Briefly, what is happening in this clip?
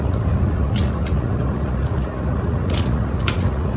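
Clear plastic bubble balloon being handled at its neck, its thin film giving off scattered small crackles and clicks. A steady low hum runs underneath.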